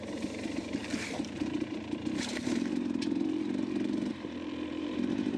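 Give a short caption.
Dirt bike engine running at low speed on single track, the revs rising and falling as the throttle is worked.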